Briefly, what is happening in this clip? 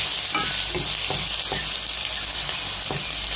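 Chopped onion sizzling steadily in olive oil in a metal pan, being sautéed until soft.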